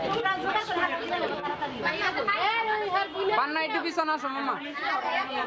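Chatter of several people talking over one another, with voices overlapping throughout.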